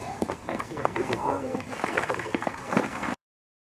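Indistinct voices of several people talking and calling over one another, with a few short sharp knocks; the sound cuts out abruptly to dead silence near the end.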